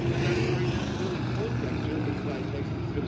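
A field of IMCA stock car V8 engines running together at pace speed as the pack circles the dirt oval before the start, a steady low drone.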